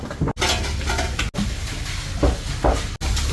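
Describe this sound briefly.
Clattering and a couple of sharp knocks over a steady low hum, the sound breaking off abruptly several times.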